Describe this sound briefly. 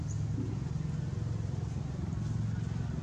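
Steady low drone.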